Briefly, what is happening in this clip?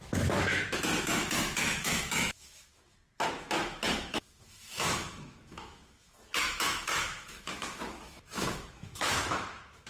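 A hammer striking a door frame in bursts of quick blows, knocking the trim loose to tear it out.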